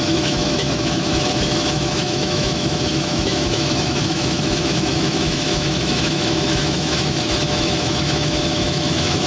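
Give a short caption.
A commercial gas wok burner running at full blast with a steady rush, under the sizzle of sliced beef searing in a hot carbon-steel wok.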